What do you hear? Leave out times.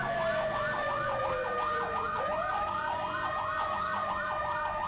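Fire engine sirens heard from inside the cab while the truck drives.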